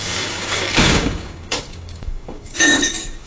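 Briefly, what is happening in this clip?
Household knocks and thuds, like a door being shut and things being set down: a string of sharp knocks.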